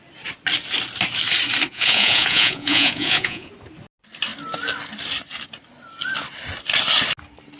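Charred, dry banana-leaf wrapping of a fish parcel crackling and crinkling as it is handled and torn open, in two spells of rustling with the loudest about two seconds in.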